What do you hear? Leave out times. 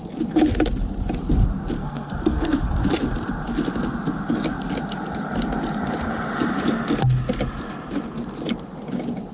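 Small seed-eating birds (house finches, house sparrows, dark-eyed juncos) pecking and rummaging through mixed sunflower seed and cracked corn on a wooden platform feeder close to the microphone. The result is an irregular patter of seed clicks and rattles, with low thuds as birds hop and land on the tray.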